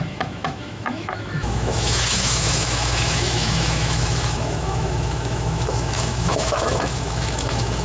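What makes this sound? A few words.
frying food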